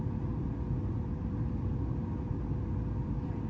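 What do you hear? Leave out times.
Cabin noise inside a Boeing 737-8 MAX: a steady, deep rumble of its CFM LEAP-1B jet engines and rushing air.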